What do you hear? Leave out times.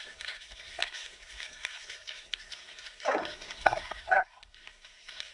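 Underwater sound picked up by a GoPro in its housing.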